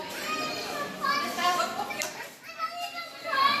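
Young children's high-pitched voices, babbling and calling out in short bursts, with some adult speech mixed in.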